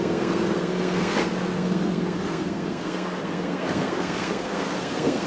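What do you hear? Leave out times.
Motorboat engines running steadily, with a hum that slowly sinks in pitch, over loud churning and rushing wake water.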